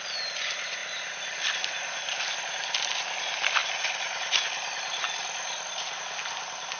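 A steady, high-pitched chorus of insects, with scattered light clicks and taps.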